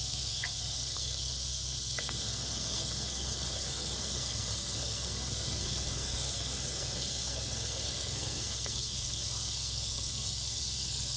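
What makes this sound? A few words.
insects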